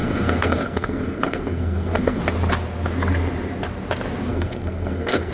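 Scattered light clicks and taps from handling Bahco 7224 slip-joint pliers, the metal jaws knocking and scraping against a plastic pipe fitting as they are closed around it. The sharpest click comes right at the start.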